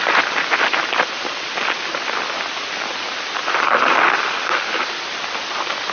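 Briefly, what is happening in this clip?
Scattered light crackling clicks and rustles over a steady hiss, given as the sound of a ladybug.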